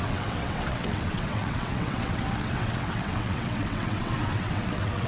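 Steady splashing and bubbling of aerated water running through live-seafood holding tanks, over a steady low hum.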